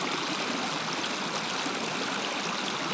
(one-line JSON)
{"title": "Strawberry Park Natural Hot Springs, CO, USA - Hot Spring Creek", "date": "2016-01-03 10:08:00", "description": "Recorded with a pair of DPA 4060s into a Marantz PMD661.", "latitude": "40.56", "longitude": "-106.85", "altitude": "2294", "timezone": "America/Denver"}